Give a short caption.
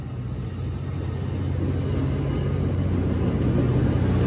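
A passenger train rolls past, with steady wheel and car rumble. Under it a low diesel drone from the EMD F59PHI locomotive pushing at the rear grows steadily louder as it draws near.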